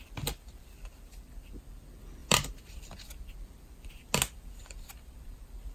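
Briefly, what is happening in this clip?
Baseball trading cards being flipped through by hand.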